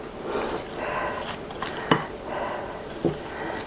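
Wooden spoon stirring dressed, chopped broccoli and cauliflower in a glass bowl: soft wet squishing and rustling of the vegetables, with two light knocks.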